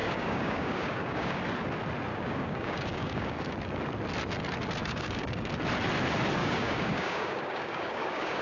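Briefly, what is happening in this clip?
Wind buffeting the microphone on a small open motorboat under way.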